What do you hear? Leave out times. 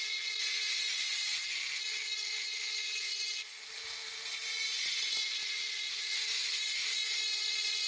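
Dremel rotary tool on a flexible shaft spinning a small carbide burr, grinding an oil groove into cast iron machine ways: a steady high-pitched whine with a grinding hiss.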